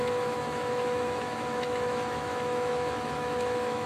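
A 165-ton air-cooled chiller with twin-screw compressors running under load: a steady, loud machine noise with a constant high whine over it.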